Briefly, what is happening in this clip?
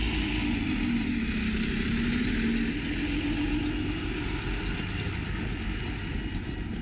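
City street traffic with diesel city buses passing close by.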